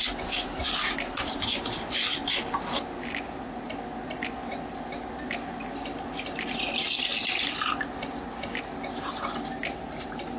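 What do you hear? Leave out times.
Cooking sounds in a non-stick pot: taps and clicks as flour is tipped in from a small glass bowl and a silicone spatula works through the dry powder.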